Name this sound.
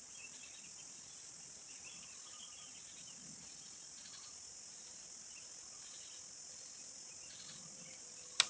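leaves rustling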